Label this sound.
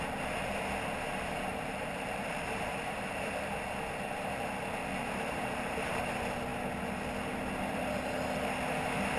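motorcycle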